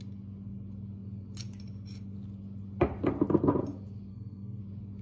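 Small metal carburetor parts clicking, then clinking and clattering loudly for about a second about three seconds in, as the pump cover is pried off a chainsaw carburetor and handled. A steady low hum runs underneath.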